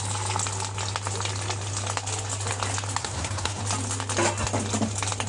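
Beaten egg frying in hot oil in a pan: a steady, dense sizzle and crackle of spitting oil, with a steady low hum underneath.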